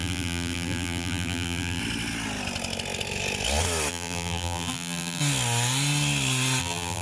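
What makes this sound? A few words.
chainsaw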